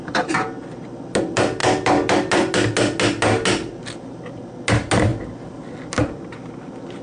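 IBM 5150 keyboard's steel-framed buckling-spring switch assembly being pounded to free its stuck top plate so it will slide apart. Sharp knocks: a few scattered ones, then a quick run of about a dozen starting about a second in, each with a short metallic ring, then three more near the end.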